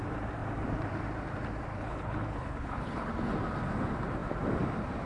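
Fire engine's engine running, a steady low rumble.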